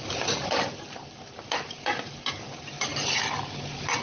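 A spatula scraping and knocking against a non-stick kadai as boiled black chickpeas are stirred and roasted with gram flour and spices, with a faint sizzle underneath. There are about six sharp scrapes at uneven intervals, and a longer rough scrape about three seconds in.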